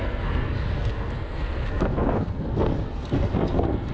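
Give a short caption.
Wind buffeting the microphone of a mountain bike rider on a dirt trail, with a steady low rumble from the ride.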